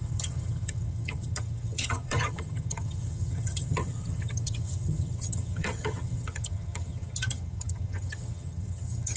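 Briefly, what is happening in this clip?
Scattered light clicks and taps at irregular intervals over a steady low hum.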